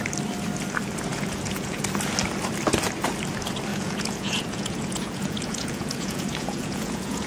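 Several cats eating wet cat food from plastic tubs: scattered small, wet chewing and lapping clicks over a steady low hum.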